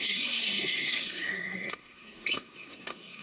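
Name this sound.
birds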